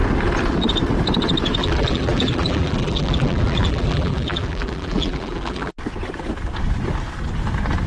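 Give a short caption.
Wind rumbling on the microphone and tyres crunching over a gravel track as a loaded tandem bicycle is ridden.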